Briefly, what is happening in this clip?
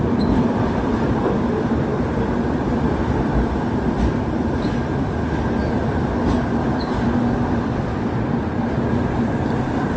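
Shatabdi Express passenger coaches rolling past along a station platform as the train arrives: a steady rumble of wheels on the rails with a low hum under it and occasional clicks.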